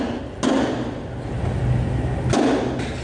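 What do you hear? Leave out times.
Hammering in a vehicle workshop.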